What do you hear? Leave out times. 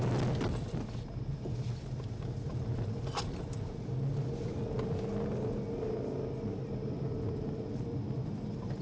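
Vehicle driving, heard from inside the cab.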